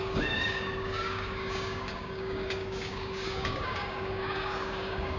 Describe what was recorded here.
indoor freizeitaktivitäten, project: : res´onanzen - neanderland - social ambiences/ listen to the people - in & outdoor nearfield recordings